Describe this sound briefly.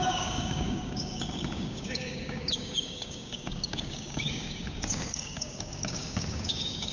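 A basketball being dribbled on a hardwood gym floor during a game, with players calling out to each other and the sound carrying around a large hall.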